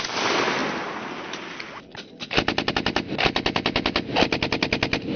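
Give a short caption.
M249 and M240 belt-fed machine guns firing on a range.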